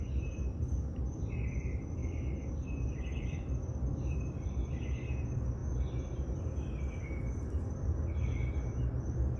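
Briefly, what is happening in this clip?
Night insects calling.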